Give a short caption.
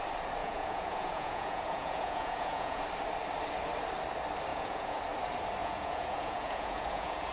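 Fully automatic double-sided bottle labeling machine running, its conveyor and label applicators making a steady, even mechanical noise.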